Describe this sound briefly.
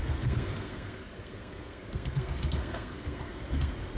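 Computer keyboard typing: a few short bursts of keystrokes separated by pauses, with some single key presses.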